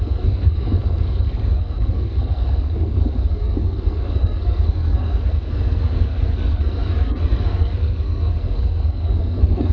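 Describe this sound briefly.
Toyota HJ61 Land Cruiser's turbo-diesel running steadily on the road, a constant low drone.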